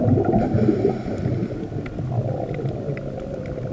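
Muffled underwater noise picked up by a GoPro Hero3 inside its waterproof housing: a low rumble that fades over the first two seconds, with scattered faint clicks.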